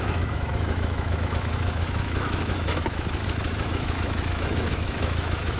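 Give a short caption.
KTM 300 TBI single-cylinder two-stroke dirt-bike engine running steadily at low revs, near idle, with no revving, as the bike rolls down a steep, rutted slope.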